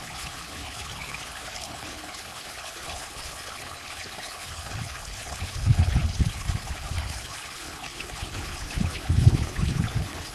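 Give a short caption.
Shallow rocky stream trickling steadily.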